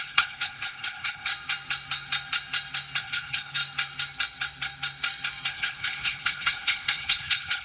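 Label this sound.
crossing bell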